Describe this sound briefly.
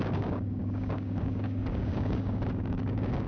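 Motorcycle engine running at a steady cruise under heavy wind buffeting on the microphone.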